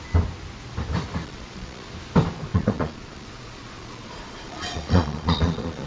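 Irregular knocks and clunks in scattered clusters over a steady hiss.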